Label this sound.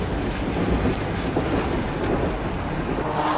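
train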